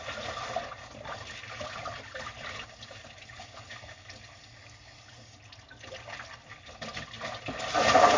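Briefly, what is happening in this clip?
Water from a garden hose rushing through and splashing out of a length of raw pig intestine as it is flushed clean.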